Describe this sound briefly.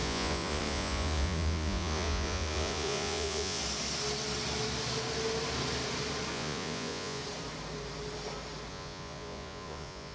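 West Midlands Railway Class 172 Turbostar diesel multiple unit moving past the platform under power.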